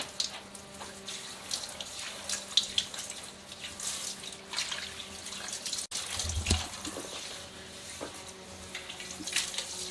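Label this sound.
water sprayer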